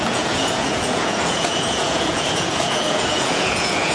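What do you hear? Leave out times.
Mechanical horse-racing arcade game running: the model horses rattle steadily along their tracks as the race runs.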